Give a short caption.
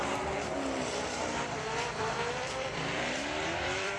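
Drift cars sliding in tandem: at least two engines revving up and down with the throttle over the continuous hiss of spinning, squealing tyres.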